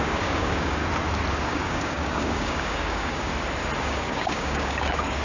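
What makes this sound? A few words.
squeak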